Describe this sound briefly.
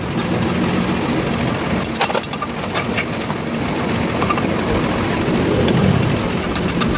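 Scattered metallic clinks and hammer taps as bolts are fitted and tapped into the cast cover of a differential case.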